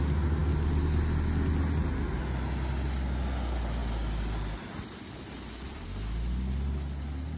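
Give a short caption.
Dump truck engine running with a deep, steady rumble while crushed gravel pours off the raised bed through the open tailgate with a continuous hiss.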